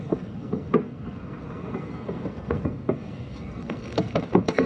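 Scattered knocks and handling noises against a steady hiss of water and wind, turning into quick crinkling near the end as a plastic zip bag is handled.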